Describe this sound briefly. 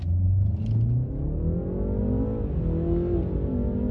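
Two cars' engines under hard acceleration at once, heard from inside the cabins: a BMW 330i G20's turbocharged 2.0-litre four-cylinder and a BMW 130i E82's 3.0-litre straight-six. Each rises in pitch through the gears and drops back at every upshift, three shifts apiece, starting from a standstill launch.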